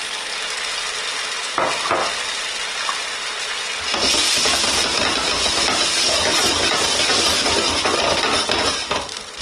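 Mushroom pan sauce sizzling in a frying pan as a little water is poured in. There are two short knocks a little over one and a half seconds in. About halfway through, the sizzling turns louder and busier as the sauce comes back to a boil.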